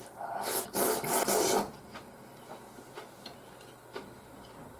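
A man slurping ramen noodles: three loud, noisy sucking pulls in the first two seconds, then a few faint clicks.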